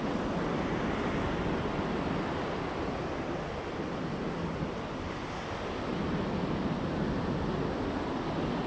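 Ocean surf breaking and washing up the beach in a steady rush that eases a little midway and builds again, with wind on the microphone.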